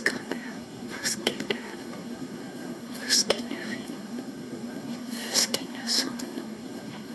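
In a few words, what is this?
whisper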